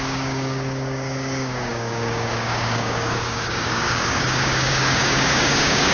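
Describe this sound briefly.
Onboard sound of an RC model airplane's motor and propeller running hard under heavy wind rush on the camera's microphone.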